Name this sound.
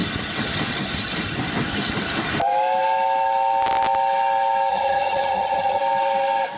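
steam whistle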